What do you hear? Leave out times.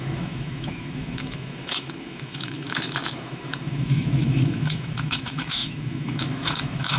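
Small metallic clicks and scrapes of a key or pick working in the keyway of a Burg Wächter Circle 21/60 stainless-steel disc padlock.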